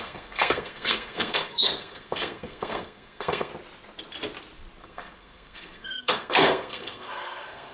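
Footsteps and an interior door being handled: a run of clicks and knocks, then a short squeak about six seconds in, followed at once by a loud knock, the loudest sound here.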